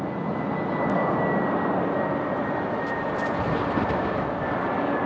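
Boeing 747-400 freighter on final approach, its four jet engines running with a steady rushing noise and a thin high whine that slowly drops in pitch.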